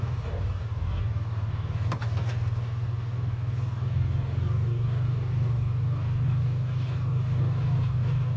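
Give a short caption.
A motor vehicle's engine running steadily while under way, a loud low drone with a few short knocks and rattles.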